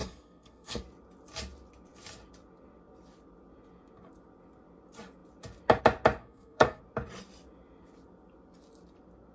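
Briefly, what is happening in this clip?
A wide-bladed chef's knife chopping an onion on a wooden butcher-block board: sharp, irregular knocks of the blade on the wood, with a few quick runs of cuts in between.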